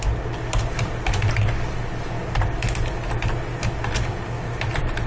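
Typing on a computer keyboard: an irregular run of quick keystrokes.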